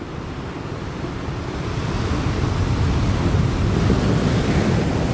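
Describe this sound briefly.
Ocean surf breaking and washing up a beach, steady noise that swells and ebbs in three slow surges.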